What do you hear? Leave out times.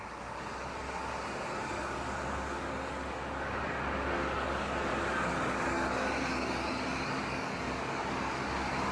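Street traffic.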